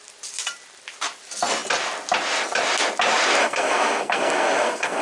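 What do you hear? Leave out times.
Charcoal crackling and snapping in a forge fire, with sharp separate pops.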